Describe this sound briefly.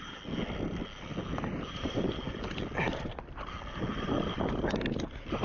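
Wind buffeting the microphone over choppy open water.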